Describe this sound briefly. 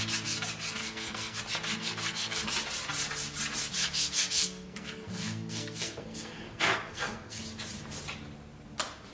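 Sandpaper rubbed by hand over a carriage wheel's hard rubber tire, in rapid back-and-forth strokes.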